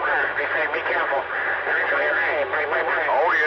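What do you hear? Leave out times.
CB radio receiver's speaker carrying a strong incoming transmission: a man's voice, thin and distorted.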